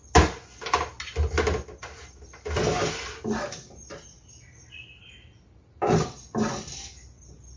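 A spatula scraping across a nonstick frying pan and knocking against the pan and a plate while food is scooped out, in a series of short scrapes and taps with a longer scrape about two and a half seconds in.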